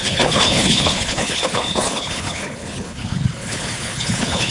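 Electric R/C monster trucks racing on dirt: a high-pitched electric motor and gear whine that fades in the middle and comes back near the end, with knocks and clatter from the trucks hitting the ground and the ramps.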